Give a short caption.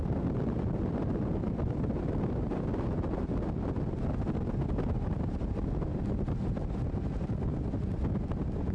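Wind buffeting the microphone over a motorboat engine running on the water.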